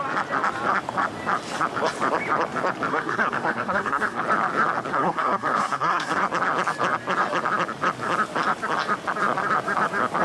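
A large flock of Indian runner ducks quacking continuously, many short calls overlapping in a rapid, unbroken stream.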